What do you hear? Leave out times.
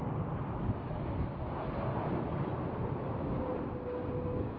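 Boeing 777-300ER's GE90 jet engines roaring on a landing approach.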